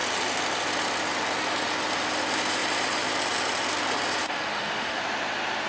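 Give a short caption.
Arc welding on a steel gas pipeline joint, a constant crackling hiss, with an engine running steadily underneath.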